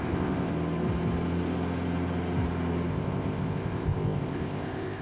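Motor vehicle engine running at a steady speed: an even, low drone with a few short falling tones.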